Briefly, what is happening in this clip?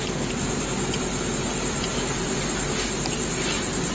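Night insects, crickets among them: a steady high-pitched trill with scattered short chirps, over a faint low steady hum.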